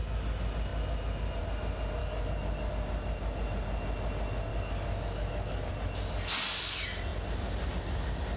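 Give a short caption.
Norfolk Southern diesel freight locomotives pass close by with a heavy engine rumble.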